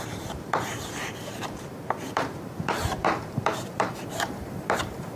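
Chalk writing on a chalkboard: about a dozen sharp, irregularly spaced taps as the chalk strikes the board, with short scratches between them.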